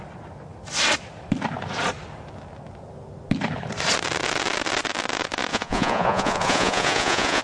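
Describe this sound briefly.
World Class Fireworks 'Stadium Pride' 500-gram, 25-shot firework cake firing its shots in sequence: sharp reports over dense crackling.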